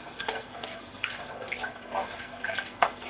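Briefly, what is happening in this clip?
A spoon mashing and stirring cooked toor dal in an aluminium pressure cooker: wet stirring with scattered light clicks.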